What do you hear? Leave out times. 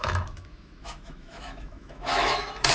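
Thin steel bicycle disc brake rotors being handled: an irregular run of sharp metal clinks, clatters and scrapes, a few of them ringing briefly.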